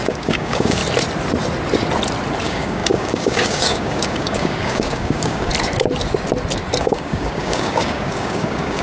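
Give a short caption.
Hands pressing raw whole fish down into a metal cooking pot: irregular sharp knocks of fish and fingers against the pot, with wet squelching, over a steady background hiss.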